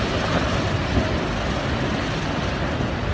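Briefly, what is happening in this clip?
Steady rumbling noise of a demolished structure coming down amid dust.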